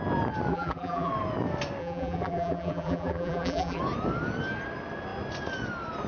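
Wailing sirens, each rising quickly and then falling slowly in cycles about four seconds long, with more than one siren overlapping.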